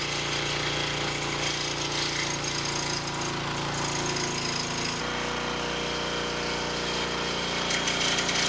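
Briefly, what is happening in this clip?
Small single-cylinder gas engines running steadily with no oil in the crankcase, treated only with oil additive. The Lucas-treated engine is starting to run hotter. The tone changes abruptly several times.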